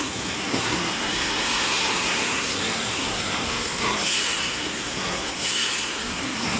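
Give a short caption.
EVG automatic wire mesh welding line, built in 2000, running.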